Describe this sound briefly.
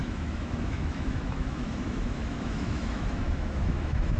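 Street traffic.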